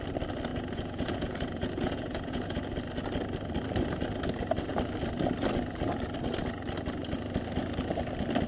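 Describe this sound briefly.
Enduro motorcycle engine running steadily at low throttle, with frequent rattles and knocks from the bike over rough ground.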